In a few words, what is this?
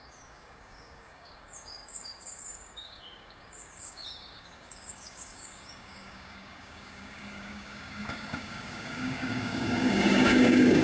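train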